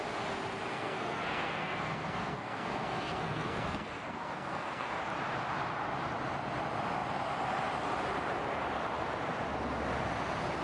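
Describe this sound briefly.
Heavy-lorry traffic on a motorway: diesel truck engines and tyre noise passing steadily and continuously.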